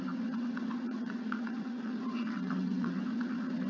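A steady electrical hum runs under a faint hiss of recording noise, with scattered light ticks.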